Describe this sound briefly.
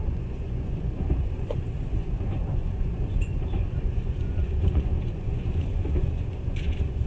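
Passenger train running at speed, heard from inside the carriage: a steady low rumble of wheels on rails.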